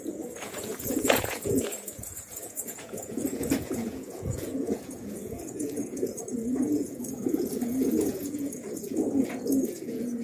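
Domestic pigeons cooing, many overlapping coos rising and falling in pitch.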